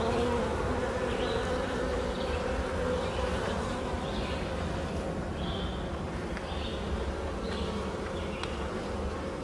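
Many honeybees buzzing steadily over an open hive, a continuous hum that eases slightly over the seconds.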